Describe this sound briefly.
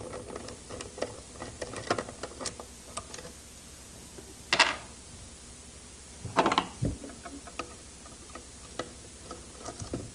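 Scattered clicks and knocks of an unplugged mechanical time-clock timer mechanism being handled and slid out of its metal box.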